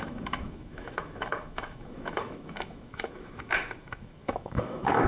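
Small screwdriver turning a screw into the plastic battery cover of a Hot Wheels track booster: a string of light, irregular clicks and ticks, with a louder handling noise near the end.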